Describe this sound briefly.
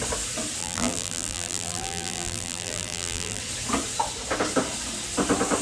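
Sliced onions and red peppers sizzling steadily as they sauté in a large metal pot.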